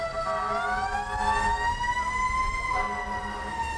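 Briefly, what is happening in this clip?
Fire truck siren wailing.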